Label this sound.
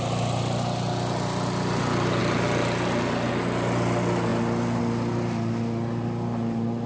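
lawn mower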